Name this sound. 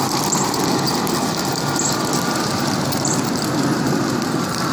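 vehicle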